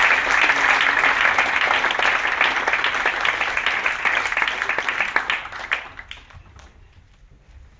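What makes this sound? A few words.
applause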